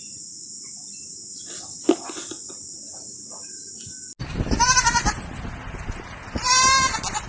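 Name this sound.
goat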